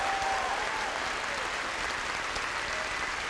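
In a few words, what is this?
audience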